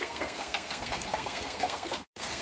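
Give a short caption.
Large hailstones pelting a garden, striking grass, stone paving and a wooden deck. It starts as scattered separate clicks and taps.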